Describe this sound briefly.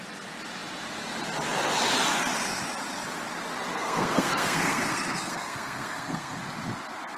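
Cars driving past one after another on a wet road, each one's tyre hiss and engine swelling up and fading away, about six passes in all.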